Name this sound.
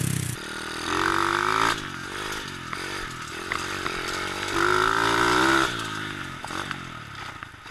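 dirt bike engine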